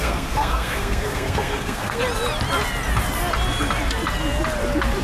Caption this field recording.
urban gardening project called Allmende, on the former airport field. The area has grown a lot within the last years. Plants are grown in wooden boxes above the ground, because of the possibly polluted soil. On summer evenings, many people hang out here enjoying sunset. (Sony PCM D50, DPA4060)